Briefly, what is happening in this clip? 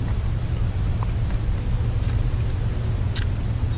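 A steady, high-pitched chorus of insects trilling in summer woods, with a low steady hum underneath.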